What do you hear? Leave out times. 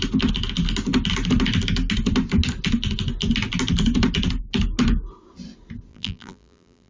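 Fast typing on a computer keyboard.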